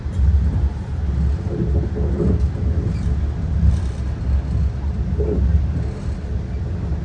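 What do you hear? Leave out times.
Amtrak passenger train heard from inside the coach while moving at speed: a continuous low rumble and rattle of wheels on the rails.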